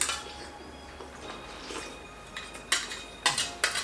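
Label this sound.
cutlery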